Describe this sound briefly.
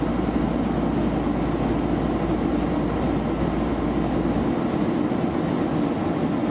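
Steady flight-deck noise of a Boeing 737 in flight: an even rush of airflow and engine noise that holds at one level throughout.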